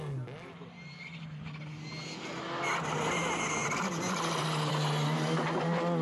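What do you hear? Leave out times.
Rally car engines.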